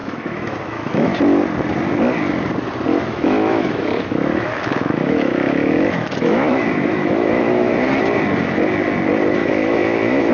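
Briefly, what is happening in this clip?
Kawasaki KX-F four-stroke single-cylinder motocross engine ridden hard, heard on board: revs rise and fall through the gears, with brief throttle-offs between climbs.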